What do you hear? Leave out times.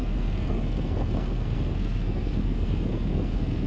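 2005 Carrier TECH2000 Performance Series heat pump outdoor unit running in heat mode.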